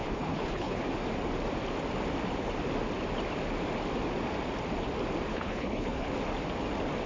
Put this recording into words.
Beside the creek, Stream sound, Traffic sound, Birds sound, Binaural recording, SoundDevice MixPre 6 +RODE NT-SF1 Bin+LR